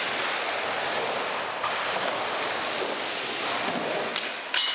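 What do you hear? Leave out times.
Skateboard wheels rolling continuously over ramps and floor, broken by frequent sharp clacks and slaps of the board popping and landing.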